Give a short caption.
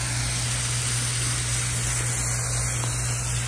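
Water spraying from a salon shampoo-bowl sprayer onto lathered hair.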